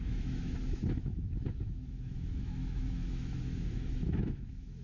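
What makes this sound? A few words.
speedboat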